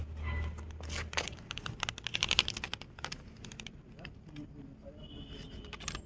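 Large moth's wings fluttering and beating against a concrete floor: fast, dry, papery ticking in bursts, thickest in the first half and thinning out later.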